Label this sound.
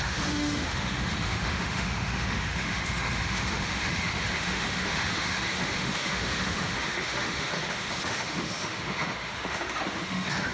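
diesel locomotive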